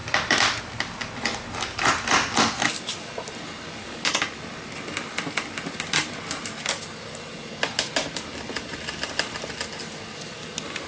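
Small Phillips screwdriver removing the screws from a laptop's bottom cover: irregular light clicks and ticks, some in quick clusters of two or three.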